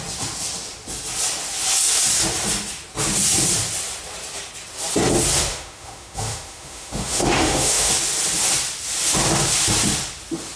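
Rummaging inside a large cardboard box: cardboard and packaging rustling and scraping in swells, with two louder knocks about halfway through and again two seconds later.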